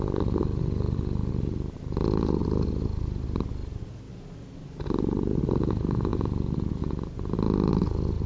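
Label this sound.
cat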